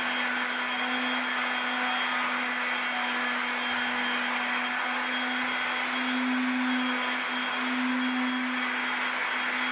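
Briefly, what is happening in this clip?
Steady machine noise from a small electric motor running without a break: an even hum with a hiss above it.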